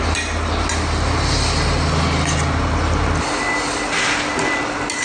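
Diced pork belly sizzling in a stainless-steel frying pan while a spatula scrapes and knocks against the pan as the meat is stirred. Under it a low hum stops about three seconds in.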